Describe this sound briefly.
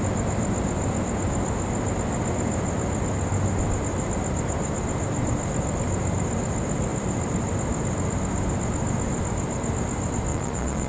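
Steady, high-pitched chorus of night insects trilling without a break, over a low, even rumble.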